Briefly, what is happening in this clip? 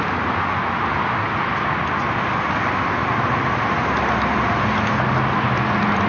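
Steady mechanical running noise with a constant hiss and a low hum.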